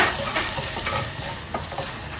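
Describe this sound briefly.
Green chillies, curry leaves and dried red chillies sizzling in hot coconut oil in a small nonstick saucepan: the tempering for moru curry. A wooden spatula stirs them, scraping and tapping against the pan now and then.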